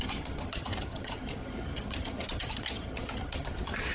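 Typing on a computer keyboard: a quick, unevenly spaced run of key clicks as a short phrase is typed.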